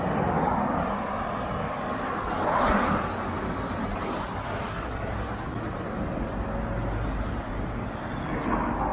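Road traffic passing on a street: cars going by over a steady hum, one passing about two and a half seconds in and another near the end.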